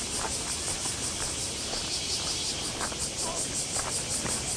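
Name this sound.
cicada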